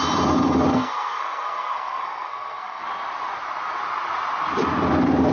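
Cinematic intro soundtrack. A heavy drum hit rings out and stops abruptly about half a second in, leaving a steady drone. Near the end a sharp hit and a swelling low boom lead into the interview.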